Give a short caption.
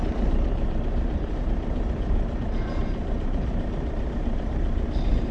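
Motor vehicle engines running nearby, a steady low rumble.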